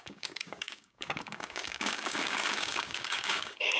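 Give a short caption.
Crinkling and rustling of plastic as a hand rummages inside a plastic toy toilet bowl.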